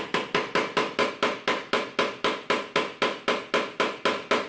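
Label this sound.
rubber hammer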